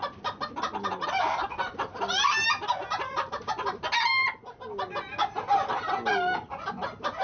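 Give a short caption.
Golden Sebright bantam chickens clucking and calling without pause.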